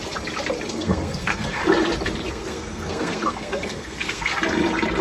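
Water trickling and dripping as freshly washed colocasia (taro) leaves are handled, with light patters and clicks throughout.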